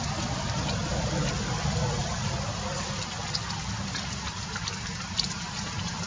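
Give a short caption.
Steady low rumble of background noise, with a few faint, short high ticks scattered through it.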